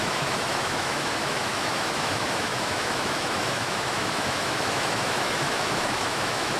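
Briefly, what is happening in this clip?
Waterfall cascading down tiers of rock: a steady, even rush of falling water that never changes.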